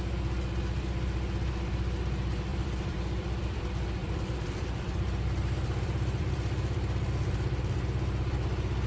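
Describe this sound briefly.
Alexander Dennis Enviro400H hybrid bus's diesel engine, heard from inside the lower deck.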